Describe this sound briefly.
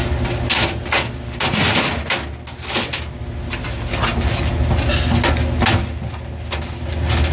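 Hands working wiring and metal parts inside a reach-in freezer's evaporator compartment: scattered clicks, knocks and rustles over a steady low hum.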